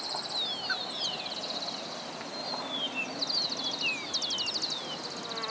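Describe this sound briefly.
Several small birds calling at once.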